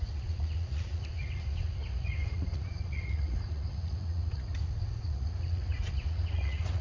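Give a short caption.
Tropical forest ambience.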